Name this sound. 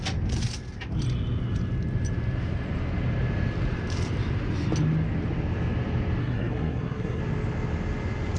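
truck engine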